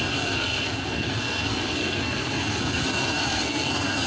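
Jet aircraft engines: a steady rushing noise that grows louder toward the end.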